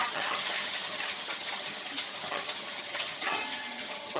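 Shungiku (garland chrysanthemum) chijimi pancake sizzling in oil in a frying pan, just flipped onto its second side. A few light knocks and clinks of the spatula and pan lid come through the sizzle, the loudest just before the end.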